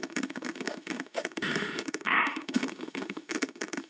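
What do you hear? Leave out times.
Scattered thuds, taps and knocks on a volleyball court.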